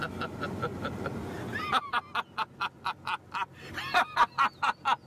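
A man laughing in rapid repeated bursts, about four a second. The laugh is fainter at first and much louder from about one and a half seconds in.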